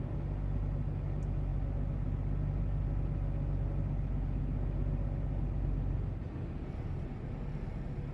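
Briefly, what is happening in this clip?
Semi-truck tractor's diesel engine heard from inside the cab as the truck rolls slowly across a yard.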